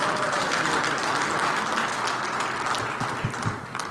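Audience applauding, dying away near the end.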